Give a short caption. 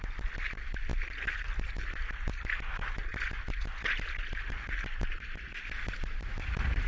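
Wind rumbling on an action-camera microphone out on choppy seawater, with water sloshing and splashing around a surfboard.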